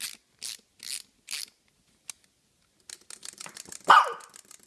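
A small dog barks once, sharply, about four seconds in, after a run of quick clicking. Earlier come four short breathy puffs about two a second.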